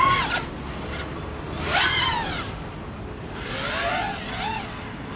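A 5-inch FPV freestyle quadcopter's brushless motors whining in short throttle bursts, the pitch sweeping up and back down: once at the start, once about two seconds in, and twice more softly near the end.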